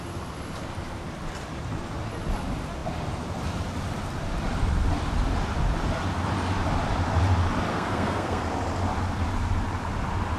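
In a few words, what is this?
traffic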